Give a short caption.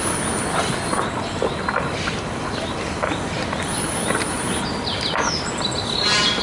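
Outdoor ambience: scattered light clicks.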